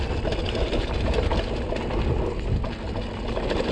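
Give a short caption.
Mountain bike descending a trail at speed: a steady rumble of wind on the microphone, mixed with tyre noise and the bike rattling, with occasional sharp knocks as it hits bumps.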